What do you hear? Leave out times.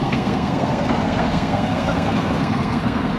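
A sailing yacht's diesel engine running steadily while the boat manoeuvres alongside a quay to moor, with a few faint clicks.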